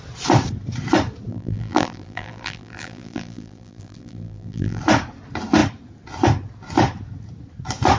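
Snow peas being trimmed by hand: about ten crisp snaps as the stem ends are broken off the pods, at irregular intervals with a pause in the middle.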